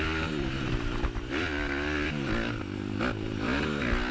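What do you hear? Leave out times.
Bored-up, stroked Kawasaki KLX single-cylinder four-stroke trail bike engine revving under hard riding, its pitch rising and falling over and over as the throttle opens and closes.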